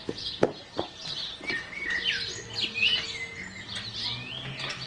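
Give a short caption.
Garden birds chirping and singing in many short calls.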